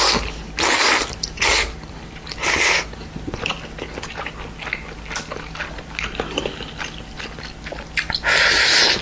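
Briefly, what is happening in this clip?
Close-miked eating of udon noodle soup: a steady stream of soft chewing and wet mouth clicks.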